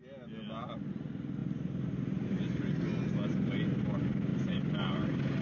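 Pickup truck engine running with a steady low rumble, heard from inside the cab, fading in at the start. Voices call out over it several times, ending in a shouted "Yeah!" near the end.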